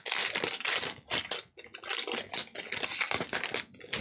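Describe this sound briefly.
Foil wrapper of a Panini Donruss basketball card pack being torn open and crinkled by hand.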